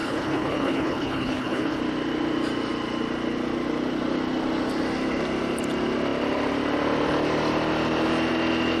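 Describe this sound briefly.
Honda SH150i scooter's single-cylinder four-stroke engine running at low speed, its pitch rising and falling with the throttle.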